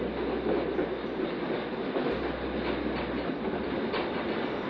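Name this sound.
train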